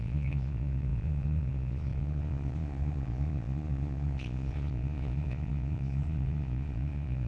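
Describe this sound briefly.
Steady low rumble inside a pickup truck cab: the truck's engine idling and its heater running to warm the calves.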